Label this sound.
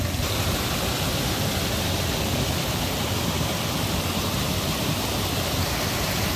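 flood water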